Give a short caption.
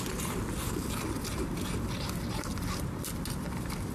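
A goat kid chewing food, with scattered faint crunches and clicks over a steady low rumble.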